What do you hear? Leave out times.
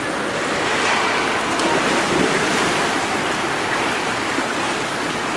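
Steady rushing noise of pool water and splashing, swelling now and then as a swimmer dives backward into the water and surfaces.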